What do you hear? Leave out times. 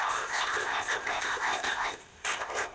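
A metal spoon scrapes and stirs thick, reduced milk around a wide metal pan, metal rubbing on metal.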